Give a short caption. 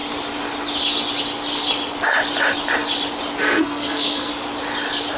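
Small songbirds chirping over and over with short, rising-and-falling notes.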